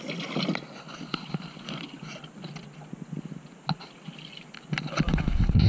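Small scattered clicks and taps, one sharper tap near four seconds in; then, about five seconds in, wind starts buffeting the microphone with a loud low rumble.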